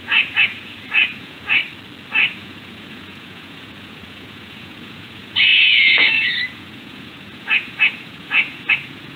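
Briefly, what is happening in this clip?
An animal calling.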